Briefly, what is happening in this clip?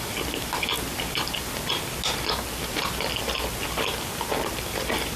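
Chewing a soft-baked iced sugar cookie with the mouth closed.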